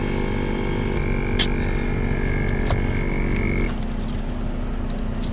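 Viair portable air compressor running steadily, inflating a freshly plugged car tire through a dial-gauge inflator chuck. About three and a half seconds in, the higher part of the hum cuts off while a lower hum goes on.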